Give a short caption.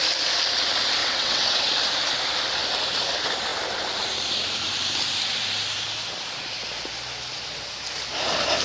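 Car tyres hissing through slush on a wet road as traffic passes, a long even rush that swells, holds and fades away.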